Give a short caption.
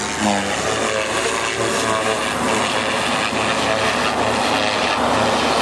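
Devil 380 Fast electric RC helicopter spooling up.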